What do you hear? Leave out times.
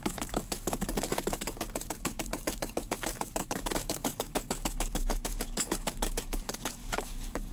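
Hand hoes and a digging tool chopping and scraping into dry soil in rapid, overlapping strokes.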